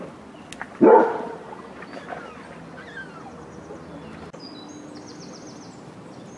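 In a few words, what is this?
dog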